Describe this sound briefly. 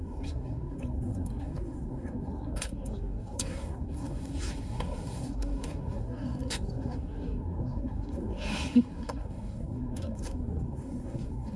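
Chewing of a deep-fried corn dog, with scattered short crisp clicks, over a steady low hum in a car cabin.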